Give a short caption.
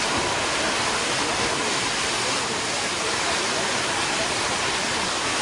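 Water discharge from the Tsūjun Bridge stone arch aqueduct: massive jets of water blasting out of the bridge's side outlets and crashing down into the gorge below. The rushing is loud and steady throughout.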